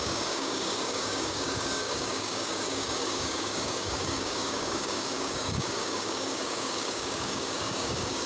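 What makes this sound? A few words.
machine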